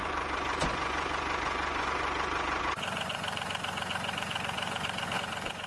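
Steady engine-like running of mini model tractors with an even pulsing beat, a single click about half a second in, and an abrupt change to a thinner, higher whine about two and a half seconds in.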